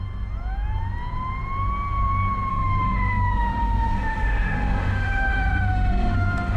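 A fire siren winds up to a peak about one and a half seconds in, then its wail slowly falls away over a low, steady rumble that grows louder throughout.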